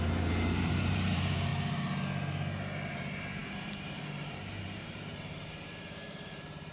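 Wright Pulsar Gemini double-decker bus on a VDL chassis pulling away past the camera, its engine loud at first and fading steadily as the bus drives off, with the rough, raspy note of a blown exhaust.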